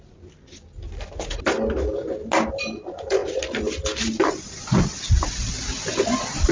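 Plastic ball rattling and knocking around the tracks of a three-tier plastic cat ball-track toy as a cat bats at it. The sound is a run of irregular sharp clicks and knocks, starting about a second in.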